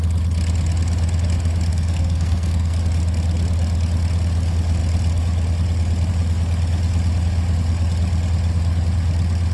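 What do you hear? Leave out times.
Yak-52's nine-cylinder M-14P radial engine idling steadily on the ground after start.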